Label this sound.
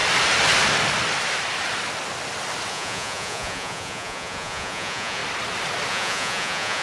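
ocean waves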